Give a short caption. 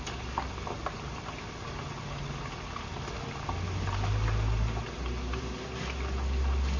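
Hot oil sizzling steadily as chicken fries in a pot, with occasional sharp taps of a kitchen knife on a wooden cutting board as an onion is cut. A low rumble comes and goes under it.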